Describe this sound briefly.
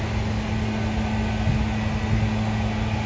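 Tractor engine running steadily while pulling a beach-cleaning sand rake.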